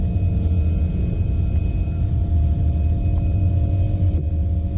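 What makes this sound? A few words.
rumble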